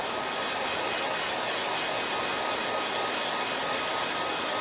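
Handheld hair dryer blowing steadily at its higher setting, a constant rush of air with a faint steady whine, drying freshly applied chalk paste on a wooden cutout.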